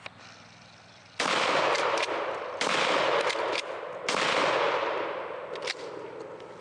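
Three 12-gauge shotgun blasts from a Mossberg 535 pump-action, about a second and a half apart, each followed by a long echo; the last echo dies away slowly.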